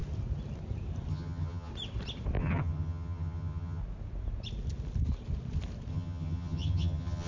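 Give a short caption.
Rustling and handling noise as a small freshly caught fish is taken off the hook.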